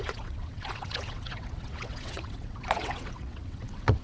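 Double-bladed kayak paddle dipping into lake water, with light splashes and drips for the first three seconds, over a steady low rumble. A single low knock a little after four seconds.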